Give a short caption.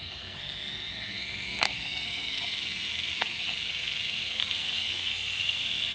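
Devil X360 electric RC helicopter on a 3-cell battery spooling up.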